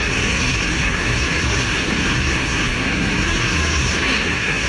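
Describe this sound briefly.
A Never Summer Proto HDX snowboard sliding and carving over packed snow, with wind rushing over the action camera's microphone.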